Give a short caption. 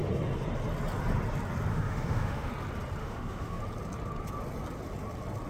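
Jet airliner on landing approach.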